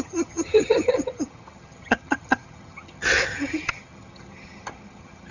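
A person laughing in quick, evenly repeated bursts, which stops about a second in. A few sharp clicks follow, then a breathy burst and a shorter one near the end.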